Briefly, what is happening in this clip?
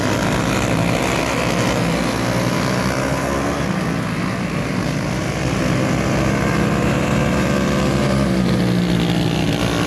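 Engines of small winged dirt-track race cars running at racing speed, the pitch rising and falling as they accelerate and lift.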